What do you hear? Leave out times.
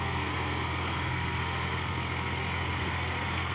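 Powertrac 430 tractor's diesel engine running steadily under load while it drives a 7-foot rotavator churning through the soil.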